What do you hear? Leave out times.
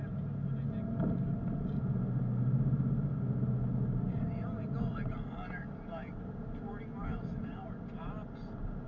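Car driving, heard from inside the cabin.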